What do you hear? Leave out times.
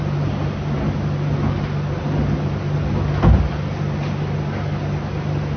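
Window air conditioner running with a steady low hum.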